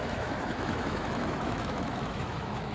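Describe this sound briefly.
0 gauge model diesel locomotive and its freight train running past, a steady rumble of motor and wheels on the track.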